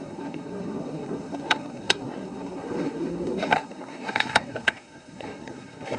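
Wind and rubbing noise on a body-worn camera's microphone as the wearer walks through brush, with several sharp clicks and snaps, clustered about one and a half seconds in and again between three and a half and four and a half seconds in.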